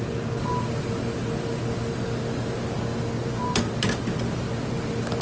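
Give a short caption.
Steady electrical hum of a convenience store's coolers and ventilation.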